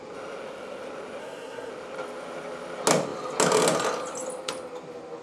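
CNC lathe spindle turning while a high-speed-steel parting tool cuts a groove to part off a pulley, a steady hum. About two and a half seconds in come two loud harsh noises, a short one and then one lasting about half a second.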